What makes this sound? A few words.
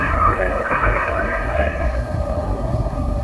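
beagle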